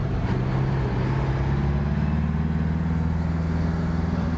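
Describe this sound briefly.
Heavy trucks and vintage vehicles driving past one after another, their engines running steadily under load.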